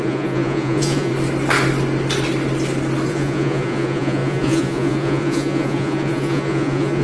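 Eating sounds of crispy fried chicken: soft chewing and mouth sounds, with a few short crackles as the crispy chicken is picked apart by hand. A steady low hum runs underneath.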